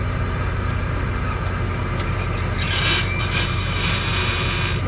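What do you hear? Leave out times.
Vehicle engine and road noise while driving, a steady low drone.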